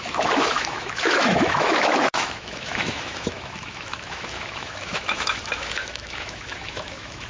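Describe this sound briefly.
A metal cooking pot dipped into a shallow stream and filled.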